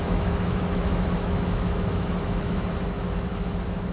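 A steady low mechanical hum, with night insects chirping in a steady rhythm of about three high pulses a second.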